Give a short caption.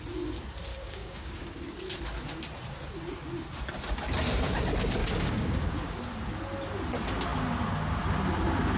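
Domestic pigeons cooing: low, wavering coos, repeated.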